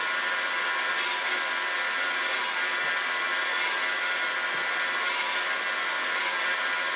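Table saw motor running steadily with a high whine, blade spinning free, with light brief scrapes recurring every second or so.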